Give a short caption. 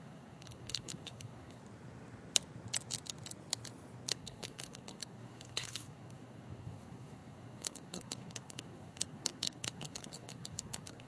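Antler pressure flaker working the edge of an agatized coral Clovis point held on a leather pad: small, sharp clicks and snaps as flakes pop off the stone. They come in several bursts with short pauses between.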